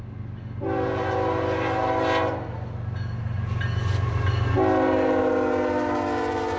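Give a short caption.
Diesel freight locomotive's air horn sounding the grade-crossing signal, long, long, short, long, the last blast the loudest, over the low rumble of the approaching locomotives.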